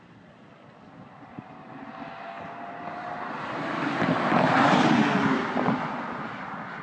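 BMW E46 M3 with its S54 inline-six driving past: the engine and tyre sound swells as it approaches, is loudest as it passes about four and a half seconds in, then fades away.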